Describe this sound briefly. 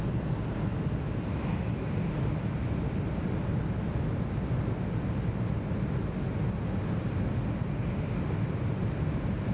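Steady interior running noise of an N700S Shinkansen car travelling between stations: an even, low rumble from wheels on rail and the air rushing past, unchanging throughout.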